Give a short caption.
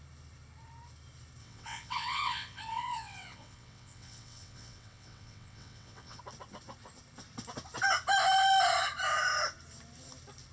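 Bantam roosters crowing.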